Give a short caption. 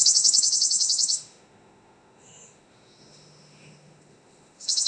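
Worm-eating warbler singing.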